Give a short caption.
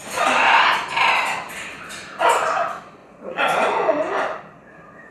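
Blue-and-gold macaw giving harsh squawks in three bouts.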